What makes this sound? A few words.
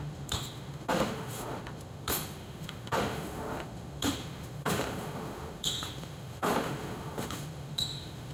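knocks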